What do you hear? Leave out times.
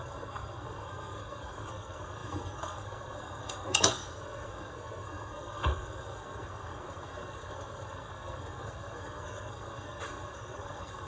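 Metal pans clanking a few times on a gas hob.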